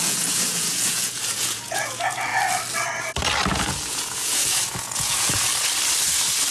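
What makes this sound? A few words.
rooster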